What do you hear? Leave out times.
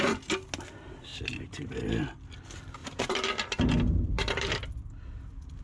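Metal and plastic clatter as an aluminum electric frying pan is broken apart by hand for scrap: irregular clinks, knocks and cracks.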